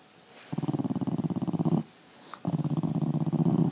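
Dog growling while being petted: two long growls, one starting just under a second in and the other about halfway through. Each lasts over a second and is given as a playful 'good morning' greeting.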